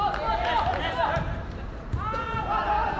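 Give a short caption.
Players shouting and calling to each other during a small-sided football game on artificial turf, with the thud of the ball being kicked.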